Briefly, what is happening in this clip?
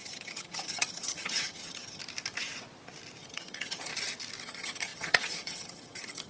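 Scissors cutting through thin red card in a long run of snips, with a few sharp clicks in between.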